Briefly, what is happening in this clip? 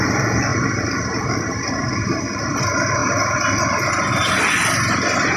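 Motor vehicle running along a road, with engine drone and rushing road and wind noise.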